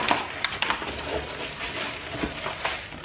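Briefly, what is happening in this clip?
Cardboard box being opened by hand and paper packing material crinkled and rustled as items are pulled out.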